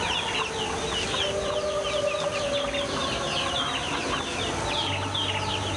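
A chorus of small birds chirping continuously in quick, short falling notes, with chickens clucking underneath. A low hum comes in about four and a half seconds in.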